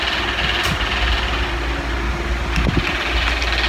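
Steady low background rumble with a faint hiss, broken by a single soft thump a little before three seconds in.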